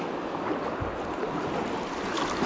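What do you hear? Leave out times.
Fast, choppy river water rushing and splashing around a kayak's hull as it is paddled across the current, with paddle strokes in the water. A couple of low thumps of wind on the microphone.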